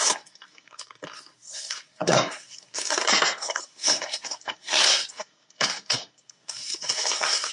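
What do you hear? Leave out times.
A white mailing envelope being torn open and crumpled by hand: irregular rustling and tearing bursts.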